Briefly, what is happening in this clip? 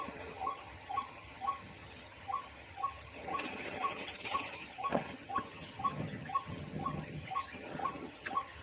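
Insects droning steadily in a high-pitched buzz.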